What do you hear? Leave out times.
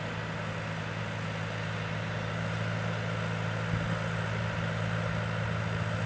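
Construction machinery engine running steadily at a low, even hum.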